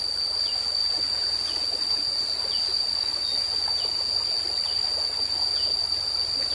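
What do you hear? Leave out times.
Outdoor nature ambience: a steady high-pitched drone throughout.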